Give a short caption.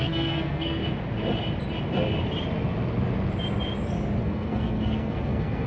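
Busy city street traffic with trams running on rails and horns tooting.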